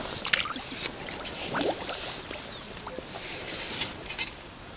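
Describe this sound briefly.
Light splashing and sloshing of water as a foul-hooked fish thrashes at the surface while it is played on a long pole rod.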